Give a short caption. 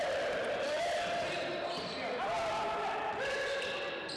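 Basketball being dribbled on a hardwood gym floor during play, with players' shouts echoing in the large hall.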